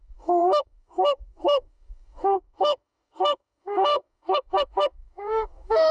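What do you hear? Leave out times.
Goose honking: a long, irregular series of about thirty short, loud honks, some coming in quick runs of two or three.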